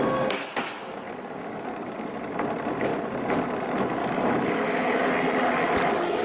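A hand-spun rotating museum exhibit turning, with a steady rolling, mechanical noise that grows a little louder as it goes. A few sharp knocks come in the first second.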